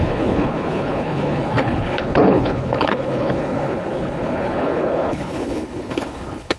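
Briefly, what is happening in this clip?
Skateboard wheels rolling steadily on rough asphalt.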